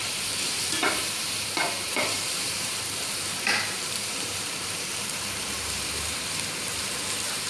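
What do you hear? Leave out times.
Chicken strips sizzling steadily in a nonstick frying pan.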